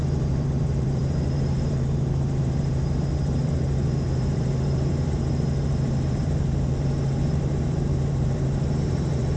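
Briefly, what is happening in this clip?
Helicopter in flight: the rotor and engine give a steady, loud drone, with a thin high whine that slowly creeps up in pitch.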